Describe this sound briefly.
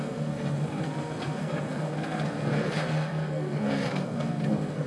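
Diesel engines of heavy excavators and an excavator-mounted earth auger rig running steadily.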